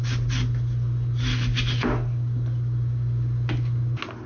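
Kitchen knife cutting through watermelon rind on a cutting board: a few short strokes, then a longer cut that ends in a sharp knock of the blade on the board about two seconds in, and a couple of light taps later. A steady low hum underlies it and stops near the end.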